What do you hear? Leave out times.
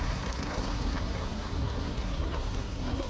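Outdoor ambience on a paved path while the camera-holder walks.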